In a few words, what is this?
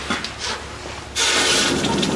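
quench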